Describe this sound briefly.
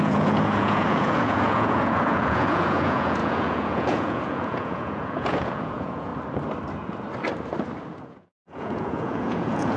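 Busy city street ambience: a steady wash of traffic with cars passing and a few sharp knocks and clatters.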